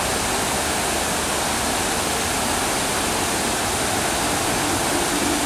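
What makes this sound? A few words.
flowing water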